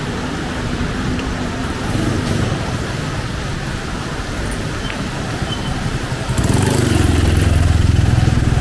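Steady low street-traffic rumble. About two-thirds of the way in, a motor vehicle's engine suddenly passes loudly close by for a few seconds, swelling again briefly near the end.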